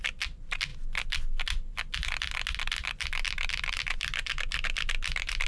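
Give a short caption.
Typing on a Monsgeek M2 mechanical keyboard fitted with lubed Akko Snow Blue Gray linear switches in a polycarbonate plate, with no PE foam and no case foam.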